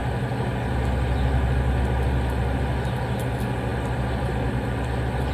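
Steady low background hum with a faint hiss, unchanging throughout.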